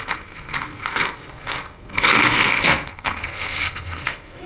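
Cardboard box of sparklers being opened by hand: short rustles, clicks and scrapes of card, the loudest cluster a little over two seconds in.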